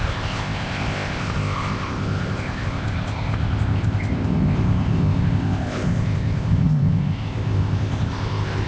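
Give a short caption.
Boeing 737 jet engines.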